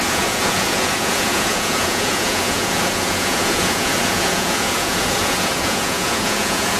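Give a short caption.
Ponytail Falls in spring flow, its water plunging into the pool below: a steady, loud rush of falling water with no letup.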